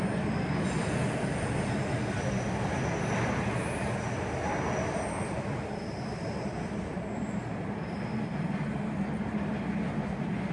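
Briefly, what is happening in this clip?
MBTA Red Line subway train running through a tunnel, heard from inside the car: a steady, loud low rumble of the wheels on the rails.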